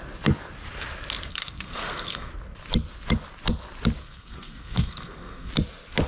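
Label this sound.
knife chopping wood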